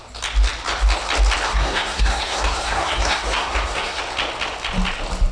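Small audience clapping by hand, starting about half a second in and dying away near the end.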